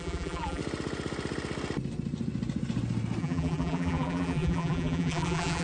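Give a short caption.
Small 136cc single-cylinder go-kart engine idling with a rapid, even putter.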